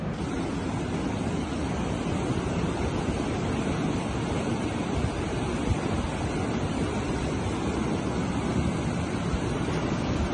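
Flash-flood torrent of muddy water rushing down a wadi: a steady, dense rushing noise.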